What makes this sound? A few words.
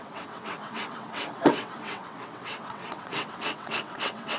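bee smoker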